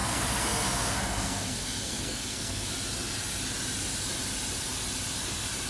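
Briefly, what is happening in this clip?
Hiss of a compressed-air paint spray gun over a steady low mechanical hum, changing abruptly a few times.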